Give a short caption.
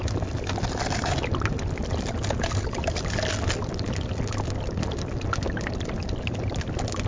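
Cauldron of liquid bubbling steadily over a fire.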